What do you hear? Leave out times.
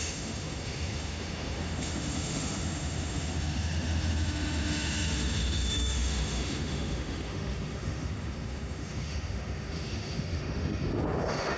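Freight cars rolling past on a curve: a steady low rumble of wheels on rail.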